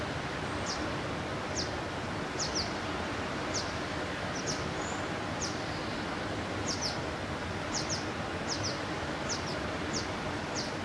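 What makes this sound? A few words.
bird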